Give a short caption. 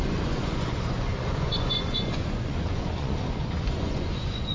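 Steady low rumble of a motorcycle riding slowly through heavy road traffic, with the engine and surrounding trucks blending into one even drone.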